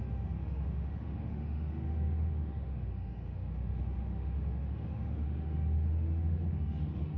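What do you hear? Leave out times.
Mercedes-Benz O530 Citaro city bus heard from inside the cabin: its diesel engine and drivetrain give a deep, loud rumble while driving.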